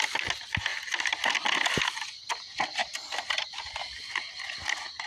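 Knife cutting down the side of a thin plastic bottle, the plastic crackling and snapping in quick, irregular clicks.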